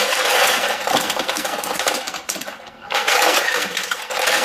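Ice cubes clattering and rattling in a plastic freezer ice bin as they are shaken out into a butter churn, with a short pause about two and a half seconds in before more clattering.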